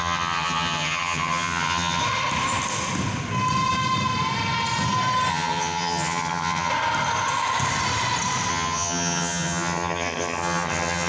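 Sounds of a youth basketball game in a gym: a basketball bouncing on the hardwood court, sneakers squeaking, and players and spectators calling out, all echoing in the large hall.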